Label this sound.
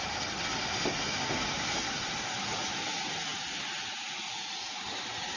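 steam locomotive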